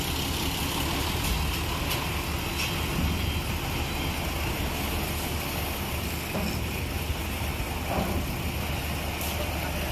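Diesel tour bus moving slowly over a steel ferry ramp, its engine running steadily with a deep low note, and a few faint knocks along the way.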